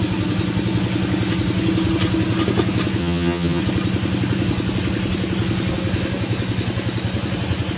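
A small engine running steadily at idle with a fast, even beat. A few faint clicks come about one and a half to two and a half seconds in.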